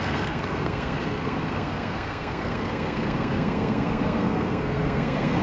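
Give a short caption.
Garbage compactor truck running.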